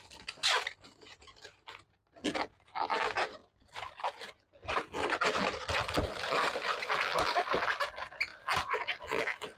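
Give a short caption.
Inflated latex twisting balloons squeaking and rubbing against each other as a balloon ear is pushed and twisted into place on a balloon headpiece.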